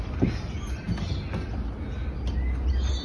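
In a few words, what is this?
crow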